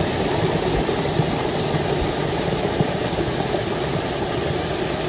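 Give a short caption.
Rushing storm floodwater: muddy runoff pouring down a ravine and along a washed-out dirt road, a steady noise of water with no lulls.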